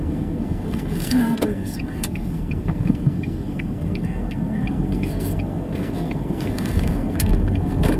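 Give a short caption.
Steady low rumble of a car's engine and tyres heard from inside the cabin while driving slowly, with scattered small clicks and rattles.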